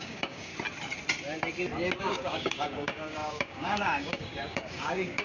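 Large curved butcher's knife chopping beef on a wooden stump block: sharp knocks about twice a second, unevenly spaced, with people talking in the background.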